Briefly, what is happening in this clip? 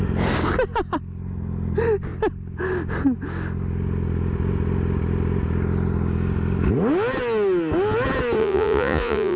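Sportbike engine running steadily at cruising speed.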